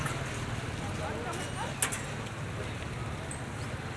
Soundscapes > Urban
A binaural walk around the Marrakech Medina. This is the central walled part of the city that features many 'souks' - winding, covered market streets. The various souks tend to feature different themes: blacksmiths, tanneries etc. Cars are excluded from most of the medina - this is mainly due to the narrowness of the streets - but this is compensated for by the constant danger of being knocked down by a motorbike or moped. The recording was made using a DIY set of in-ear binaural microphones based on Primo EM258 capsules into a Sony A10.